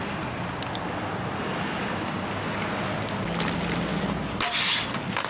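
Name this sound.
inline skates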